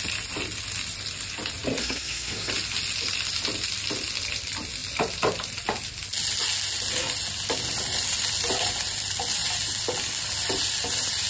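Grated coconut, coriander seeds and dried red chillies sizzling as they fry in a little oil in a pan, roasting into the xacuti masala, with a wooden spatula scraping and clicking against the pan as it is stirred. The sizzle gets louder about six seconds in, and the sound cuts off suddenly near the end.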